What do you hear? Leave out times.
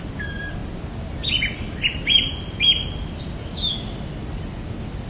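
Small birds chirping outdoors.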